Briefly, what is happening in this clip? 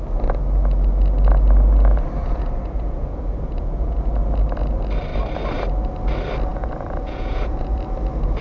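Car driving slowly, heard from inside the cabin.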